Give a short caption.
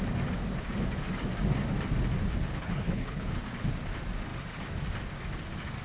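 Thunder rumbling over steady rain.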